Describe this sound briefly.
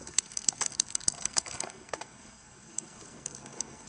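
Wind and rolling noise from a moving bicycle, heard through a camcorder.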